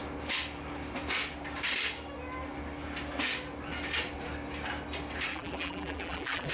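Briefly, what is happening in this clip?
Irregular clicks, knocks and light clatter of plastic and metal parts being handled as a vintage Victor camcorder is taken apart: connectors unplugged and circuit boards lifted out over a metal tray. A steady low hum runs underneath.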